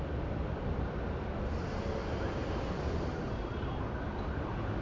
Bosque Izquierdo, Bogotá, Colombia - LA Calle 19 con 3 entre un edificio.
En el centro de Bogotà.
Distrito Capital de Bogotá, Colombia, 24 May 2013, ~06:00